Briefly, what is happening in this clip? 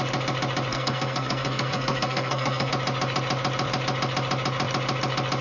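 CNC spring coiling machine forming 0.6 mm wire compression springs at about 420 a minute.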